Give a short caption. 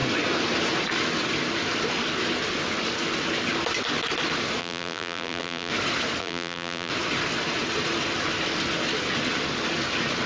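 Steady even hiss, heard as light rain, under scattered sharp clinks of metal utensils against the steel bowl and pot while vegetables are scooped and stuffed. The clinks come in small clusters a few times, with single ones in between.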